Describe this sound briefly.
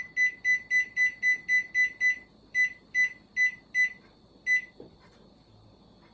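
Electric oven's control panel beeping as the cook timer is set to 40 minutes.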